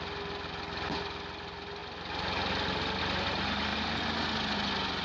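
Massey Ferguson 260 tractor's three-cylinder diesel engine running steadily, getting louder a little over one and a half seconds in. About half a second in there is one sharp knock as a digging hoe strikes the earth.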